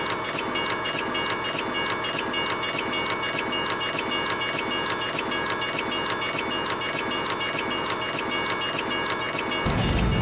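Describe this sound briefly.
Railway level-crossing warning bell ringing in rapid, even strikes.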